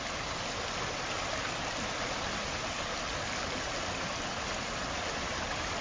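River water rushing steadily over a shallow riffle, a continuous hiss-like rush that cuts in abruptly at the start.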